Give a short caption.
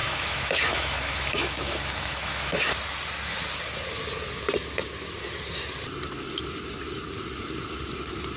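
A wooden spoon stirring frying mixed vegetables in a steel kadhai, knocking against the pan in a run of sharp clacks.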